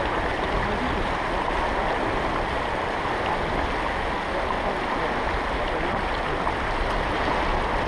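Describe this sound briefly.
Steady rush of river water flowing around a boat on a fast stretch of river.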